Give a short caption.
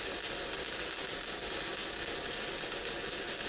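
Stick-welding arc from a 2 mm E6013 electrode at 60 amps on a Daniu MINI MMA-200 inverter welder, burning steadily without a break while laying a horizontal fillet weld.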